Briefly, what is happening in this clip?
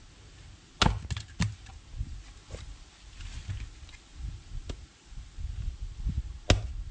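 Pieces of firewood knocking together: about half a dozen sharp wooden knocks at uneven intervals, with shuffling handling noise between them.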